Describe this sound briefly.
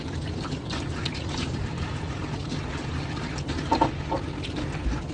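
Kitchen tap running into a stainless steel sink while the sink and a utensil are rinsed.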